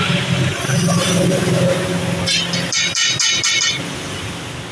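Steady low hum of road traffic, with a quick run of about seven sharp metallic clinks about two and a half seconds in and one more near the end: a steel teppanyaki spatula striking the hot steel griddle.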